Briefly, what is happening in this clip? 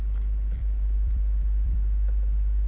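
Steady low electrical hum in the recording.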